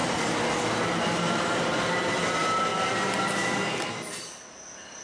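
MARC bilevel commuter cars rolling past on departure, a loud steady clatter of wheels on rail with faint wheel squeal. About four seconds in it drops away abruptly, leaving a quiet background with steady high insect chirping.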